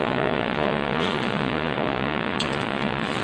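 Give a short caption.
Steady background hiss with a few light clicks of small craft tools handled on a table.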